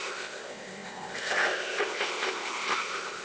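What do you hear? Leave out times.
Bissell compact upright vacuum running with a steady motor hum as it sucks up a pile of shavings, confetti and lint from carpet.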